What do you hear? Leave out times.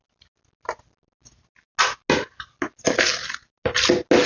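Moist cornbread dressing being pressed and patted down by hand in a baking pan.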